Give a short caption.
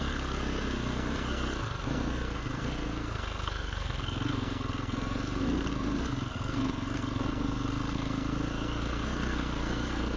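Dirt bike engine running at fairly steady, low revs, its pitch dipping and rising slightly now and then.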